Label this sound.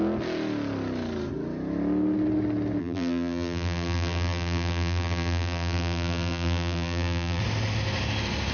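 V8 engine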